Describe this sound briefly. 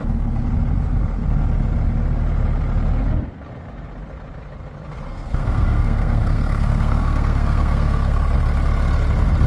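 Diesel engines of a JCB 3DX backhoe loader and farm tractors running steadily under work, the sound changing abruptly several times.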